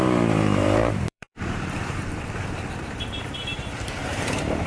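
KTM Duke 250's single-cylinder engine revving, its pitch sagging and rising, then breaking off abruptly a little over a second in. After that comes a lower, rougher running sound of the motorcycle rolling over a cobbled track.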